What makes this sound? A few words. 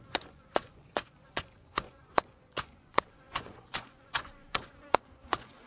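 mortar and pestle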